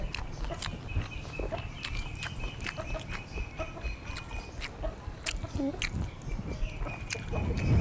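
Someone eating rice noodle soup: chewing with sharp clicking mouth sounds throughout, and a louder slurp of a mouthful of noodles near the end.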